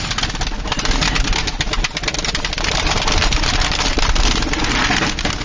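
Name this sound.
pigeon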